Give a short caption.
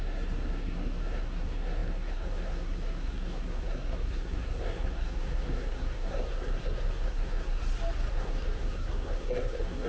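City street ambience: a steady low rumble of a motor vehicle running.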